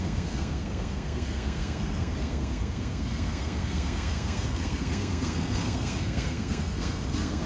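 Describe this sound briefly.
Freight train of covered hopper cars rolling past at close range: a steady rumble of steel wheels on rail.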